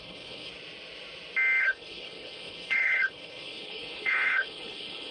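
NOAA Weather Radio receivers playing the EAS/SAME end-of-message data: three short identical buzzy two-tone data bursts, about a second and a third apart. They mark the end of the tornado warning broadcast.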